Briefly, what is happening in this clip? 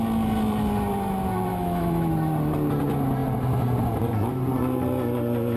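Yamaha motorcycle engine heard from onboard while riding.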